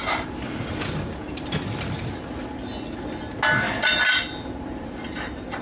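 Lengths of perforated steel angle clanking against each other and the concrete floor as they are set down and fitted together into a frame. There is a light clink just after the start, then a cluster of loud, ringing clanks a little past the middle.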